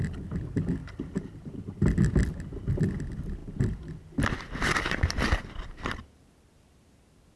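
Scraping and crackling as a kayak's hull pushes through thin skim ice. About four seconds in comes a louder burst of knocking and rubbing as the action camera is handled against a jacket and life vest; it stops abruptly about five and a half seconds in.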